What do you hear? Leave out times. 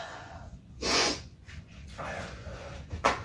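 People breathing hard through a burning mouth after eating a scorpion pepper: several sharp breaths and exhales.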